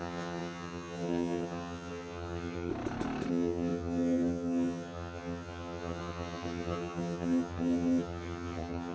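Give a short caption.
Dirt bike engine revving up and down repeatedly as the rider works the throttle along tight trail.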